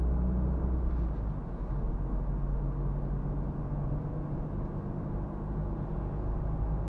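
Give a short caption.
Renault Clio IV's 1.5 dCi four-cylinder turbodiesel and tyre and road noise heard from inside the cabin while driving, a steady low drone. Its pitch and level shift a few times.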